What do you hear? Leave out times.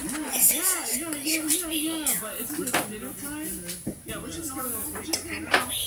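Indistinct speech: voices talking with rising and falling pitch, not made out as words, with a few sharp clicks among them.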